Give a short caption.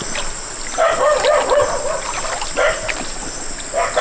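Shallow river water sloshing and trickling as people wade between rocks, over a steady high-pitched insect drone.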